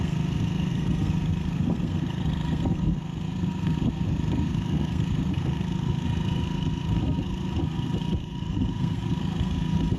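Tractor diesel engine running steadily while the tractor drives along the road, a constant low hum with a thin steady whine above it.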